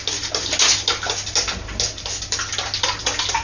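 Light, irregular clicks and crackles of handling noise, several in quick succession through the whole stretch with no steady rhythm.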